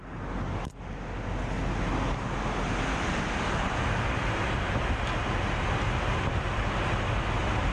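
Steady rushing in-flight cabin noise of a passenger jet, the engines and airflow heard inside the cabin, briefly dipping about a second in.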